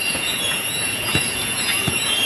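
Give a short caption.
A steady high-pitched insect drone from the garden.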